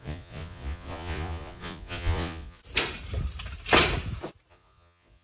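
Hurried footsteps and a door: a run of low thumps and knocks with two louder bangs about a second apart, stopping about four and a half seconds in.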